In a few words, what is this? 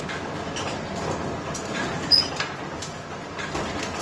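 bag closer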